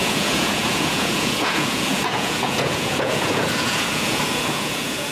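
Wood-Mizer WM3500 industrial band sawmill running, a steady noisy hum, with several sharp knocks or clicks about one and a half to three and a half seconds in.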